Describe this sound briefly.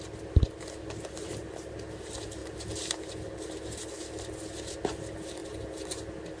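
Paper rustling and tearing as a kraft envelope and the folded paper inside are opened by hand, with scattered sharp taps.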